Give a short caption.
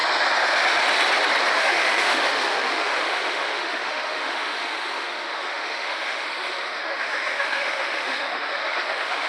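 Autorack freight cars rolling past close by: a steady rumble of steel wheels on the rails, with a rhythmic clickety-clack as the trucks pass over rail joints.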